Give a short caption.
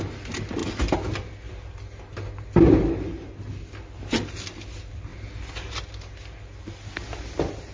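Irregular knocks, scrapes and rustling from objects being handled by hand, over a steady low hum.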